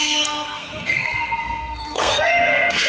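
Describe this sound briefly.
Sports shoes squeaking and thudding on a hard indoor badminton court floor as players shift about, with voices in the hall.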